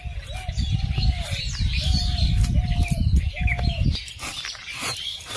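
Birds calling: a short arched call repeats about six times, with small birds chirping high above it. A low rumble under the calls stops about four seconds in, and a few sharp clicks follow near the end.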